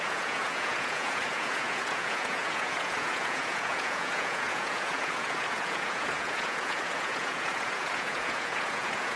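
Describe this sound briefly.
A packed concert audience giving a huge round of applause, steady and unbroken.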